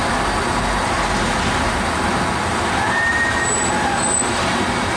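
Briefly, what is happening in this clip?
Steady low rumbling of a slow-rolling train of replica early-railway stock on the track.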